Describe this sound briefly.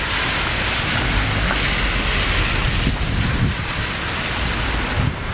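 Steady rushing noise of rain and wind on the microphone over a wet street.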